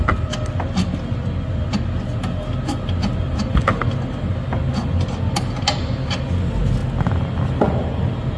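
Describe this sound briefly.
Cordless power tool with a socket on an extension working a bolt on a Thermo King condenser fan motor: a few short bursts.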